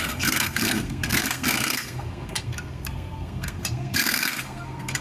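Pneumatic impact wrench on a car wheel's lug nuts, hammering in short bursts: about five quick bursts in the first two seconds, then one more about four seconds in. A steady low hum runs underneath.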